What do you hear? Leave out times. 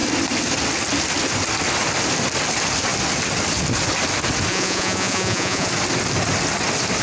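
Heavy storm rain pouring onto the ground, with muddy runoff water flowing.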